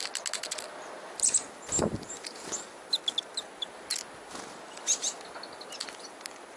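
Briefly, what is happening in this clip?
Small wild birds, a Eurasian nuthatch and a varied tit, feeding from a hand-held metal cup of seed: quick runs of sharp clicks and taps as beaks peck at the seed and the tin.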